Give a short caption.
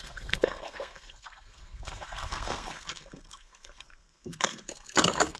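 Water splashing and sloshing as a hooked dourado thrashes at the surface beside a fishing kayak.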